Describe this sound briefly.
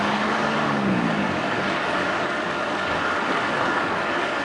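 Motor-vehicle engines running steadily over a constant outdoor noise.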